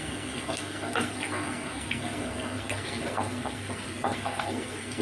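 Fish shallow-frying in hot oil in a pan, with faint, scattered pops and crackles of spitting oil at an irregular pace. The loudest pop comes about a second in.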